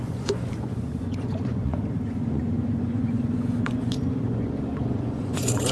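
A spinning reel being wound in a faint steady whir with a few light clicks as a hooked pike is brought to the boat, then a short rough splash near the end as the pike thrashes at the surface beside the landing net.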